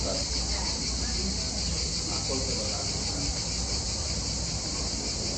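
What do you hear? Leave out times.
A chorus of insects, a steady high shrill buzz that does not let up.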